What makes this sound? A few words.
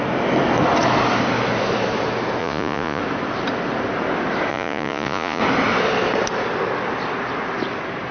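road traffic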